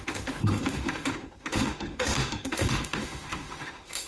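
Scattered light clicks and knocks of things being handled on a kitchen counter, coming at irregular intervals with a busier cluster in the middle.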